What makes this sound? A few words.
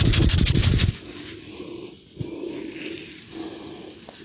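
head massage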